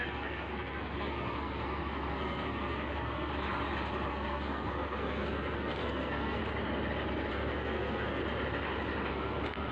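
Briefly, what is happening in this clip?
Mobile crane's diesel engine running steadily, a constant low hum under an even mechanical noise.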